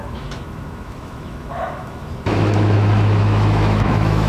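Armoured military vehicle driving by on a dirt road, its engine a loud steady drone with tyre noise. It cuts in suddenly about halfway through, after a quiet street background with a couple of faint brief sounds.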